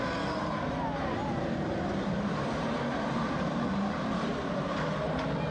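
A pack of banger racing cars' engines revving together on the track. Several engine notes rise and fall over one another over a steady rumble.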